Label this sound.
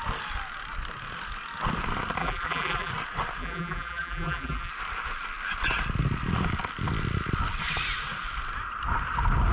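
wind noise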